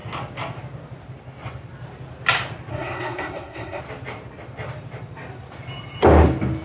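Wooden bench parts being handled on a workbench: soft taps and a sharp knock about a third of the way in, then one loud wooden knock about two-thirds through. A low steady hum runs underneath.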